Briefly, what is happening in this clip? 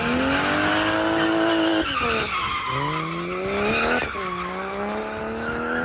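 Drift car sliding around the circuit: its engine revs hard up and down again and again, with tyres screeching through the slides.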